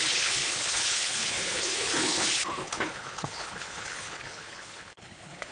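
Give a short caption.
Ground spice masala sizzling in hot oil in a cooking pan as it is fried down.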